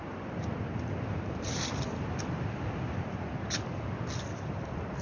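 Steady rushing noise of wind and breaking surf, with a deep rumble underneath. A few short, sharp scrapes or clicks come about one and a half and three and a half seconds in.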